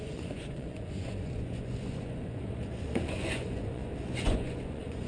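Steady rumble of road traffic and an idling engine, with a short knock about halfway through and a louder thump a second later.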